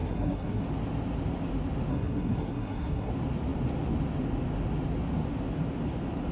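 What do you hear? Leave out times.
Steady low rumble of a car on winter tyres driving over a snow- and ice-covered highway, road and engine noise heard from inside the cabin.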